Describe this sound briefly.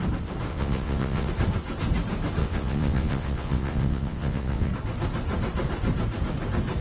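Model railway locomotive running along the track, heard close up: a steady rumbling rattle from its motor and wheels, with rapid fine clicking over the rails.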